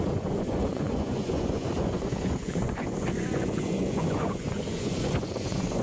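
Steady wind buffeting the microphone of a moving motorcycle, with low road and vehicle noise underneath.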